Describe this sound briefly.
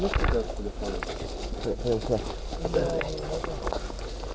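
Footsteps on a dirt path with several scattered sharp clicks, over faint voices in the background.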